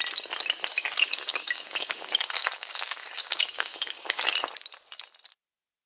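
Many dominoes toppling in a chain: a dense, rapid clatter of small hard clicks that begins with a sharp hit and stops abruptly about a second before the end.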